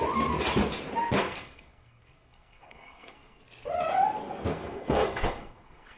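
A stainless French-door refrigerator's freezer drawer being handled: a few sharp knocks, the loudest about one and a half seconds in, and two short high squeaks, the second rising in pitch about four seconds in.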